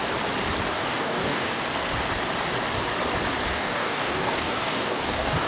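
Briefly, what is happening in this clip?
Steady rushing of flowing water from a garden pool or water feature, with a few faint clicks.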